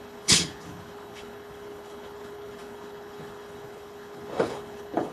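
Objects being handled on a workbench: one sharp knock about half a second in, and three smaller knocks near the end. A steady hum runs underneath.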